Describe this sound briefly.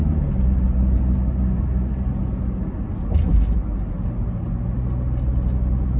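Car driving at speed on an expressway: a steady low drone of engine and tyres, shifting pitch now and then.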